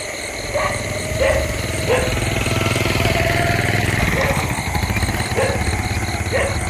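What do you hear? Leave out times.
Night-time outdoor ambience.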